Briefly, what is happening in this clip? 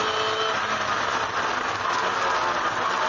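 In-cabin sound of a 1999 Mazda MX-5 Miata race car's 1.8-litre four-cylinder engine running.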